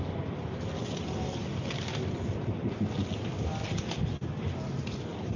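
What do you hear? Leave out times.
Colourful plastic packets rustling and crinkling as they are handled over a clear plastic tub, with irregular crackles.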